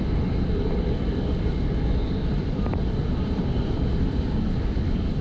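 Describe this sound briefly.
NJ Transit commuter train running steadily, heard from inside the passenger car: a continuous low rumble of wheels on rails and car body.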